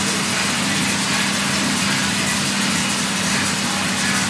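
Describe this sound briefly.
Steady mechanical hum: a constant low tone under an even hiss, with no change in pitch or level.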